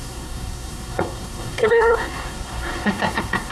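A short high-pitched vocal sound about halfway through, then a quick chuckle of several rapid short pulses near the end; a single faint click comes just before the vocal sound.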